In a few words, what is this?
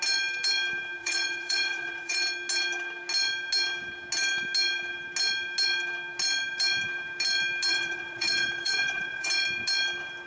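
crossing bell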